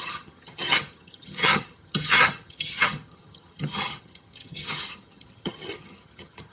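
Flaky puff pastry crackling and crumbling as it is broken up, in a series of short rasping crackles roughly one a second.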